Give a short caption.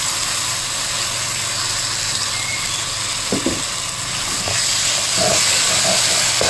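Blended chilli and dried-shrimp spice paste sizzling in a hot non-stick frying pan just after tamarind water is poured in, with a steady hiss. A wooden spatula stirs it, giving a few short scrapes.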